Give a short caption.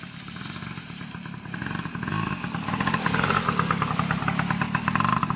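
Yamaha PW80 dirt bike's small two-stroke single-cylinder engine running as it rides the trail, with the pitch rising and falling with the throttle.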